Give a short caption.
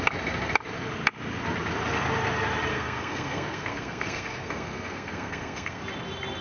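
Street traffic: engines running and idling in a steady background din.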